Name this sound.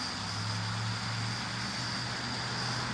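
ambience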